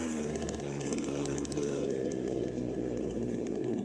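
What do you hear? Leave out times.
Orange two-stroke petrol chainsaw running.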